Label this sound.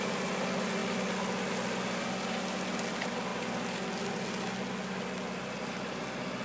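tractor engine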